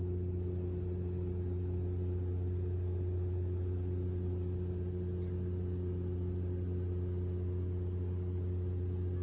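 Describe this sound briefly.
Turboprop airliner's propellers and engines in flight, heard inside the cabin: a loud, steady low drone that holds one pitch.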